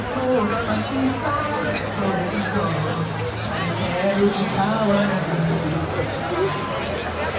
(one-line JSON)
{"title": "Carlstadt, Düsseldorf, Deutschland - düsseldorf, rhine promenade, jpan day", "date": "2012-06-02 15:30:00", "description": "Walking at the Rhine promenade during the annual Japan day. The sound of visitors and manga fans talking and passing by - at the end the sound of a public karaoke stage.\nsoundmap nrw - social ambiences and topographic field recordings", "latitude": "51.22", "longitude": "6.77", "altitude": "38", "timezone": "Europe/Berlin"}